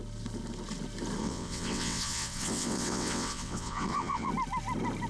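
Coyote barking and yipping at the callers, a territorial challenge from a dog that is not happy. About four seconds in, a quick run of short rising yips comes at several a second over a low rustle.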